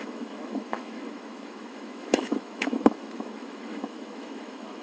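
Sparring swords clacking together: a light knock about a second in, then three sharper clacks between two and three seconds in, over a steady background hiss.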